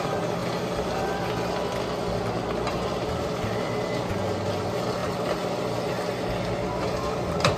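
Hamburger Helper sizzling steadily in a stainless steel skillet while a spatula stirs it, with one sharp click of the spatula against the pan near the end.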